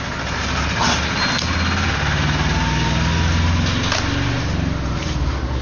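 A motor vehicle's engine rumbling as it passes close by, swelling to its loudest about two and a half to three and a half seconds in and then easing. Three sharp knocks of the butcher's knife on the wooden chopping block come over it.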